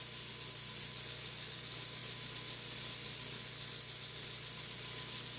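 2x72 Grizzly belt sander running, its abrasive belt sanding a pocket knife's celluloid handle and bolsters during hafting: a steady hiss over the low hum of the motor.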